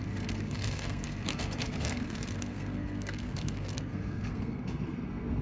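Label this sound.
crinkling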